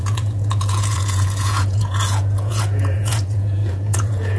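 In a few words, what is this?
crunching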